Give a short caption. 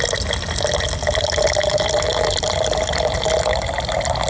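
Hot coffee pouring in a thin stream into a stainless steel thermos, the filling note rising steadily in pitch as the vessel fills.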